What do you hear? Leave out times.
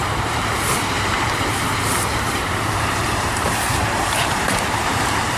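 Camillus Carnivore Inject machete blade chopping into a stick of hard wood.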